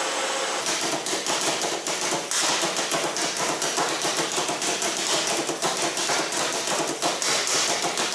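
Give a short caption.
Home-built pulse detonation engine on a test rig: a steady hiss of flow through the tube.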